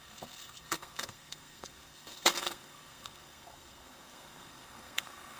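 A few scattered sharp clacks of stunt scooters knocking on concrete. The loudest comes about two seconds in, with a short ring after it.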